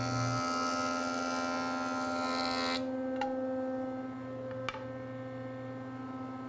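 Jointer with its cutterhead planing a board edge, a hissing cut over the machine's steady hum. The cut stops abruptly about two and a half seconds in, and the jointer runs free with the hum alone, broken by two light knocks.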